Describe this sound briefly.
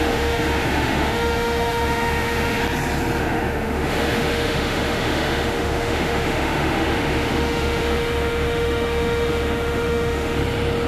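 Dynapac single-drum road roller's diesel engine running steadily as the roller drives over the earth subgrade, with a steady humming tone over the engine noise.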